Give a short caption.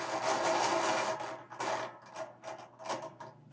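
A three-jaw lathe chuck being worked, its jaws run in and out by the scroll in a rapid metallic rattle.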